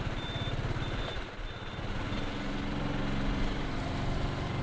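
Small engine of an auto-rickshaw running with a rapid pulsing beat. A string of short high beeps fades out over the first two seconds, and a steadier engine note comes in after that.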